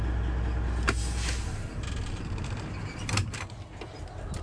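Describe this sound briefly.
Freightliner Classic XL semi truck's diesel engine running while driving, heard from the cab as a steady low drone.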